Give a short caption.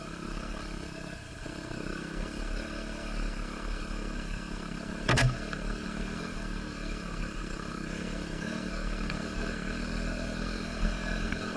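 Yamaha YZ250F's single-cylinder four-stroke engine running as the dirt bike is ridden along a trail.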